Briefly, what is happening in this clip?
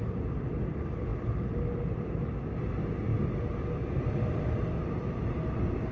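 Seoul Subway Line 6 train with Mitsubishi IGBT-VVVF traction running between stations, heard from inside the car: a steady rumble of wheels on track with a faint steady hum of the motors above it.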